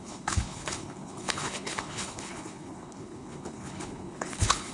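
Rustling and soft scraping of a wrist blood pressure monitor's fabric cuff as it is handled and wrapped around a wrist, with a few light clicks and taps, several of them near the end.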